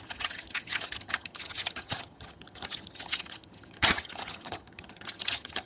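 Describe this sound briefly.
Foil wrapper of a Panini Adrenalyn XL trading-card pack crinkling as it is handled and torn open.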